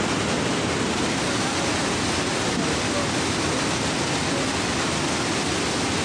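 Steady rushing of water, an even hiss that swells briefly about a second in.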